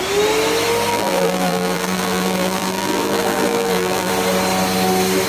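Bissell PowerForce Helix Turbo upright vacuum cleaner switched on, its motor spinning up over the first half-second, then running steadily as it is pushed over a dog-hair-covered sheet.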